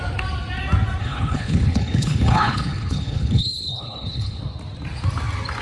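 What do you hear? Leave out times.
A basketball bouncing on a hardwood gym floor during a game, with indistinct shouts and chatter from players and spectators echoing in the large hall.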